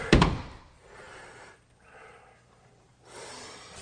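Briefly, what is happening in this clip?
Newly installed pre-hung interior door being swung and pushed shut in its jamb.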